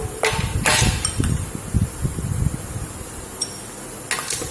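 Ice cubes spooned out of a bowl and dropped into a blender jar: a run of clinks and knocks of ice, spoon and bowl over the first few seconds, then a few more sharp clinks near the end.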